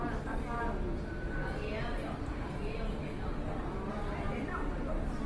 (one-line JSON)
{"title": "Shuanglian Station, Taipei - walking in the Station", "date": "2014-02-06 14:50:00", "description": "walking in the Station, Binaural recordings, Zoom H4n+ Soundman OKM II", "latitude": "25.06", "longitude": "121.52", "timezone": "Asia/Taipei"}